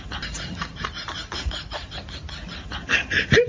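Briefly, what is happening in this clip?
A person laughing off-camera in quick breathy pulses.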